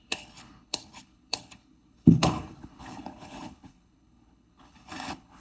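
Kershaw Livewire out-the-front knife blade slicing through a paper towel as a sharpness test: a few short sharp ticks, then a longer rasping tear of the cut about two seconds in, and a shorter one near the end. The blade cuts the towel.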